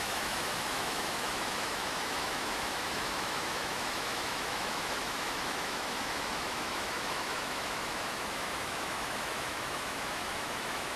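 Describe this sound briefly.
Shallow river rapids rushing over rocks.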